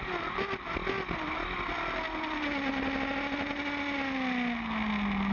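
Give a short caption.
Kawasaki ZX-10R inline-four engine at racing revs, heard from the bike itself. It pulls hard through the gears, its pitch climbing and dropping sharply at each upshift.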